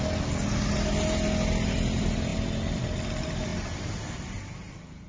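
Motorcycles and cars driving over a reopened level crossing, their engines running close by in a steady stream of traffic. The sound fades out near the end.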